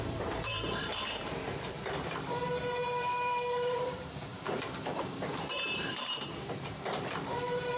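Automatic tube saw running through its cutting cycle: a steady ringing tone, about a second and a half long, alternates with sharp metallic clinks and clatter as cut steel tubes drop into the collector. The cycle repeats about every four to five seconds.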